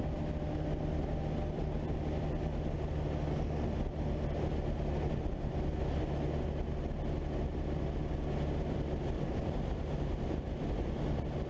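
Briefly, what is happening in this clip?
John Deere 6150R tractor's six-cylinder diesel running steadily at road speed while towing a trailer, a constant engine hum.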